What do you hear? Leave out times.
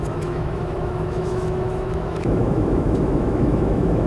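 Airliner cabin noise.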